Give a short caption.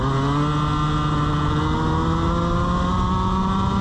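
Two-stroke TaG kart engine at full throttle.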